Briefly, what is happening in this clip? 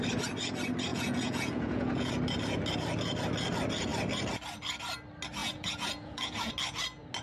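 Hand file rasping along the edge of a steel knife blade forged from bearing steel, in quick repeated strokes. The strokes turn more separate.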